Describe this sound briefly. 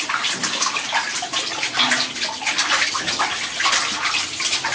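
Water splashing and sloshing in steel basins as a baby monkey is washed by hand, in many irregular small splashes. Sloshing from a monkey climbing into a larger basin of water joins in later on.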